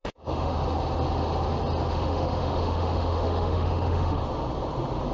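A short click, then the steady road and engine noise of a car driving at about 58 km/h, heard from inside the cabin. A strong low drone runs underneath and eases off about four seconds in.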